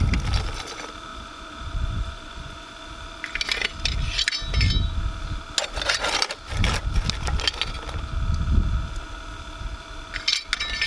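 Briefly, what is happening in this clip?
Lumps of coal clinking and rattling as they are handled from the coal bunker and fed into the firebox of a 3-inch scale Allchin traction engine while it is being fired to raise steam, in several bursts. A steady whine and an uneven low rumble run underneath.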